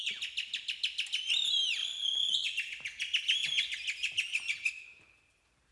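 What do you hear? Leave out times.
Birdsong imitated by a person's mouth.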